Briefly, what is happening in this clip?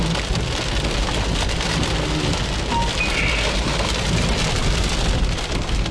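Heavy rain falling on a car's roof and windshield, heard from inside the cabin as a steady, dense hiss over the low rumble of the car driving on a flooded road.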